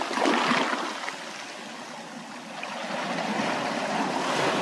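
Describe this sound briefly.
Sea waves breaking on a rocky shore.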